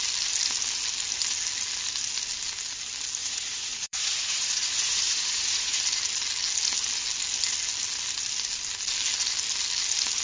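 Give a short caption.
Masala-coated king fish (anjal) slices sizzling in oil on a large non-stick tawa, a steady hiss.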